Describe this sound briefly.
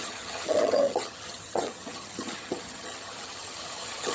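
Wooden slotted spatula stirring and scraping crumbly beef brain fry around a frying pan, over a steady sizzle as the last moisture cooks off. Scrapes and taps on the pan come irregularly.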